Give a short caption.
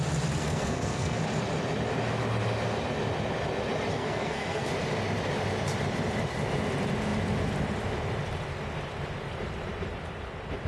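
Class 31 diesel-electric locomotive 31233, with its English Electric V12 diesel engine running, approaches, passes close and draws away hauling a rake of coaches, the wheels rumbling over the rails.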